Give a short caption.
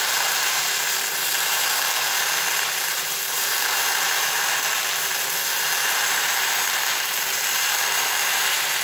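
MIG welding arc on a steel I-beam.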